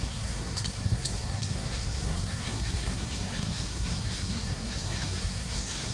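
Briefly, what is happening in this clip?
Outdoor forest ambience.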